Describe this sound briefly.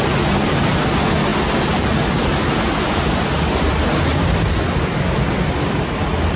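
Steady rushing of water spilling at a canal lock, an even hiss with no breaks.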